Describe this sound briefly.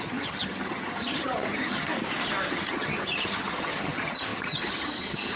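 Horse's hooves falling on soft arena sand at a walk: faint, irregular ticks and thuds, with a few short high bird chirps.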